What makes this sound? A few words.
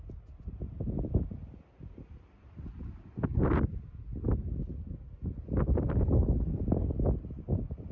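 wind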